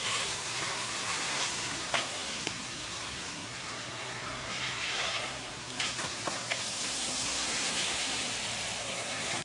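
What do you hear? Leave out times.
A fire engine's diesel engine idling as a steady low hum, under the wet hiss of slush and falling snow on the street.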